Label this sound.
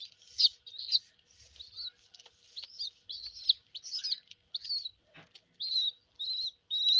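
baby pigeon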